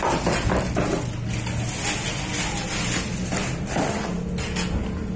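Handling noise as ring-light parts are unpacked: plastic wrapping rustling, with light knocks and clicks at irregular intervals.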